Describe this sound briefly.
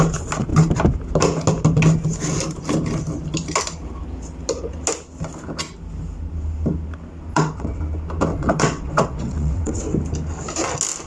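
A screwdriver turning screws in a gun and its small parts being handled on a tabletop.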